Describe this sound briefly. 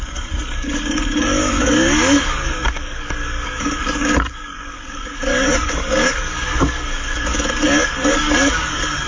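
Dirt bike engine revving up and down as it is ridden along a rough trail, its pitch rising and falling with the throttle.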